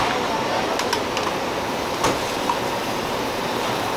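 A few light clinks of a metal spoon against an aluminium stockpot of boiling water as tortelloni are stirred, over a steady rushing kitchen background noise.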